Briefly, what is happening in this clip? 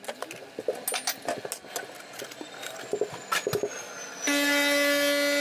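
Light clicks and clinks as a milk frother jug is handled.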